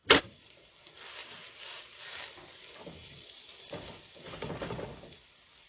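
Banana-and-egg pancake batter frying in a nonstick frying pan, with a steady faint sizzle that grows briefly louder about four to five seconds in. A single sharp click comes just after the start.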